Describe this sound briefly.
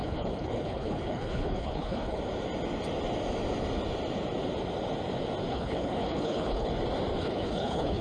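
Sea surf washing and breaking against coastal rocks, mixed with wind rumbling on the microphone: a steady low wash that swells louder now and then.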